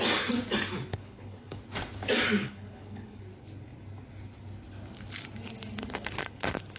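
Bench handling noise over a steady low hum: two short vocal noises near the start, then a flurry of small clicks and taps in the second half.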